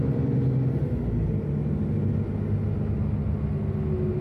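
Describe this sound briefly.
Inside a NefAZ 5299.40 city bus on the move: engine and drivetrain running under a steady low rumble of road noise, with a whine that rises and falls in pitch several times as the bus speeds up and slows.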